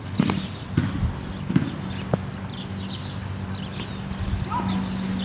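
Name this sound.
footsteps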